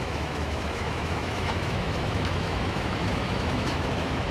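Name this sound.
traffic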